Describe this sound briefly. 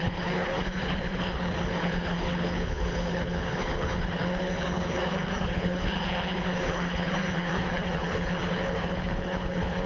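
DJI F550 hexacopter's electric motors and propellers, heard from the camera mounted on the drone: a loud, steady drone of several tones whose pitch wavers slightly as the motors change speed in flight.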